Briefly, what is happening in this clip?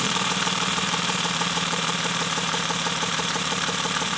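Mercedes OM603 three-litre inline-six diesel just started and idling steadily. It is running on undiluted injector cleaner drawn from a bottle in place of diesel fuel, purging the injectors.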